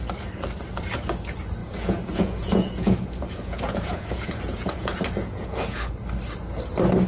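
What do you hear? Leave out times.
Silicone spatula stirring thick cake batter in a stainless steel bowl: irregular soft taps and scrapes against the metal.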